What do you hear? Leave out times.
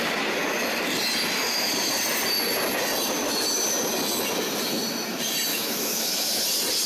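Freight cars of a passing freight train rolling by close at hand: a steady loud rush of steel wheels on rail. Thin, high-pitched wheel squeal comes and goes over it.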